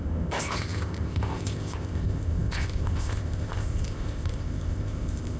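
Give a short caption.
A landed sea bass being handled in a landing net on paving stones.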